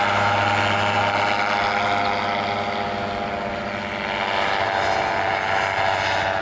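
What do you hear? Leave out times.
Minitrike ultralight's small engine and pusher propeller running steadily at power in flight.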